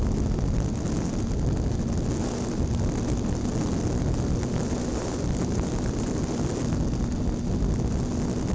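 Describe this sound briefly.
Wind rushing hard over an onboard camera on a low-flying radio-controlled model airplane, with the faint steady drone of its motor and propeller underneath.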